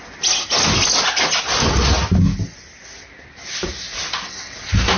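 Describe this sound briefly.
Unboxing sounds: cardboard box flaps and plastic-wrapped packaging being rustled, scraped and shifted by hand in irregular bursts.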